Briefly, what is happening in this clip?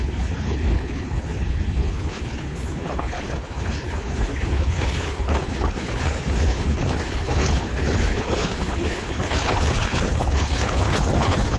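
Norfolk Southern freight train's boxcars and covered hoppers rolling steadily past.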